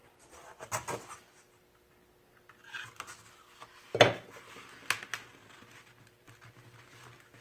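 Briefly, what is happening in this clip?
Paper masks and stencil pieces being handled and lifted off a freshly spray-painted poster board: scattered rustles, scrapes and knocks, a few of them sharper, with short gaps between.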